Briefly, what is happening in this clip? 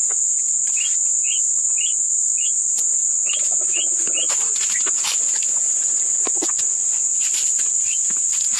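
Steady high-pitched insect chorus.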